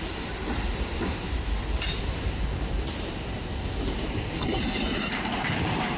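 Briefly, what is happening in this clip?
New York City subway trains running through the station: a steady rumble with wheels clacking over rail joints.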